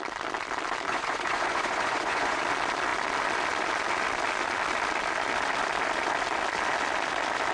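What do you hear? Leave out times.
Crowd applauding.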